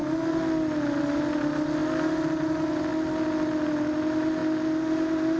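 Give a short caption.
ZMR250 quadcopter's four brushless motors and propellers, heard from its onboard keycam: a steady buzzing drone whose pitch wavers with the throttle and briefly rises a few times.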